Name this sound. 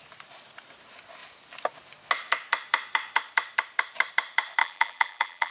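knife chopping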